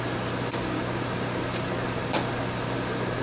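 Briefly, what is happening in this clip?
Trading cards being handled by hand: faint ticks and slides of card stock.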